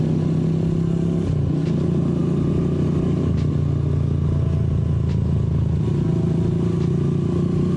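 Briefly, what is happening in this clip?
Benelli Motobi 200 Evo motorcycle engine running steadily while riding, its note shifting a few times as the rider changes speed.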